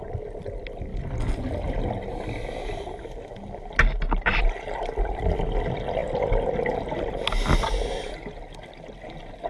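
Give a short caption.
Scuba diver breathing through a regulator underwater.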